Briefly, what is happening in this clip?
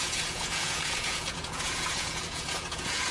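Dry taro leaves rustling and crackling as they are lifted by the handful from a bowl and dropped into a pan of simmering coconut milk.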